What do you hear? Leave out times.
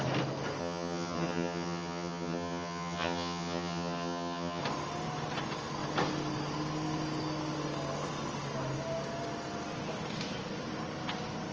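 Hitachi Zaxis 200-5G excavator's diesel engine running steadily, its pitch stepping up and down as the hydraulics take load while the arm swings and digs.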